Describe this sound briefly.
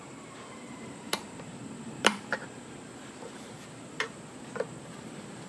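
About a dozen small, sharp clicks and taps at irregular intervals.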